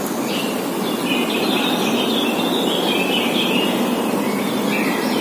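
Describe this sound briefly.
Songbirds singing in short chirping phrases.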